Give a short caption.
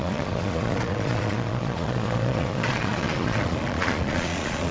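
Volvo B9TL double-decker bus heard from inside while driving: the six-cylinder diesel engine and driveline drone low and steadily, under a faint whine that slowly rises in pitch.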